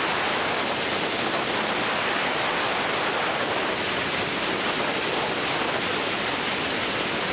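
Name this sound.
wind noise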